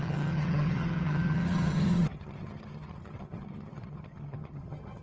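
Motorcycle engine accelerating, its pitch rising steadily, with wind rush on the microphone. It cuts off abruptly a little over two seconds in, leaving only a much quieter hiss.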